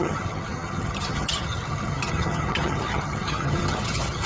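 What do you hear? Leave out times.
Wheeled excavator's diesel engine running steadily while its bucket breaks into an old stone wall.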